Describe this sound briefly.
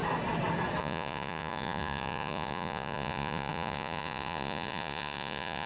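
HO-scale model train running along the layout's track, a steady rolling rumble mixed into even background noise.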